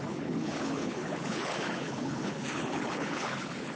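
Small waves of river water lapping at the bank: a soft wash that swells and fades a few times.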